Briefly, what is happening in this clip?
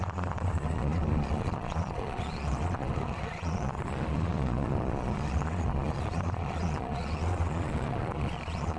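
Onboard sound of a radio-controlled touring car racing on a carpet track.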